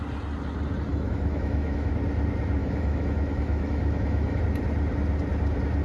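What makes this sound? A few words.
diesel locomotive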